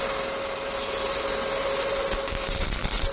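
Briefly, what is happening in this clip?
Stick (arc) welder laying short tack welds on a steel door hinge and pipe.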